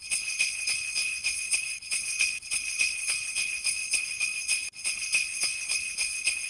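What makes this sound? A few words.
sleigh bells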